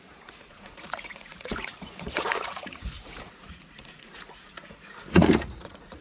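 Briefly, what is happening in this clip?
Scattered knocks, clicks and rustles of fishing gear (landing net, fish, measuring board) being handled on a plastic kayak.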